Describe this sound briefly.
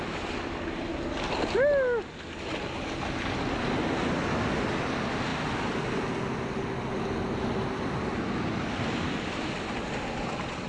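Ocean surf breaking and washing up the beach, with wind on the microphone.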